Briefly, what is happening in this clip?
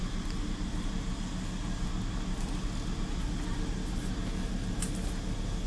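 A steady low hum of a running motor, unchanging throughout.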